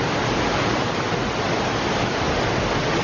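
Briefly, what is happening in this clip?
Waterfall rushing steadily, an even wash of falling water over rock ledges.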